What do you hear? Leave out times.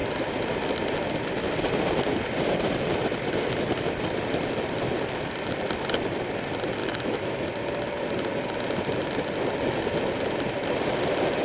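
Motorcycle riding at speed: wind rushing over the bike-mounted microphone, with the engine droning steadily underneath and wavering slightly in pitch through the bends.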